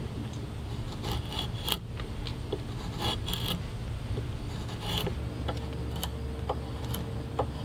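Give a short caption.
Mora draw knife shaving an oak handle blank: irregular scraping strokes of the blade through the wood, with short clicks.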